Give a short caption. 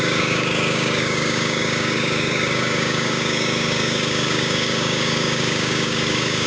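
Small petrol-engine water pump running steadily at a constant speed, pumping water through a hose to hand-drill a bore well.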